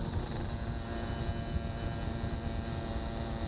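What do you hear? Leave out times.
Aprilia Classic 50 moped's small two-stroke engine running steadily at cruising speed, about 45 km/h. Its pitch shifts slightly a few times, over a constant low rush of wind and road noise.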